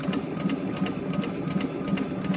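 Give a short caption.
A small motorised machine running, with a rapid, even train of clicks over a steady low hum.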